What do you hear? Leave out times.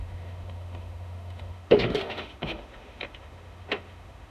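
Shovel scooping and spreading a soil mix over a seed bed, with scrapes and dull knocks at irregular intervals and footsteps.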